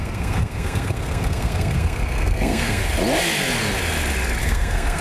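2013 Triumph Tiger Explorer's 1215cc liquid-cooled inline three-cylinder engine running at idle, revved up and back down once about three seconds in.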